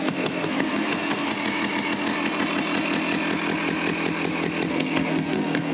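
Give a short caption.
A Suzuki Hustler 250's two-stroke single-cylinder engine running.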